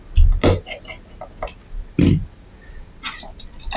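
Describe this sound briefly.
Small repair work on an iPhone SE: faint squeaks as a precision screwdriver turns in the phone.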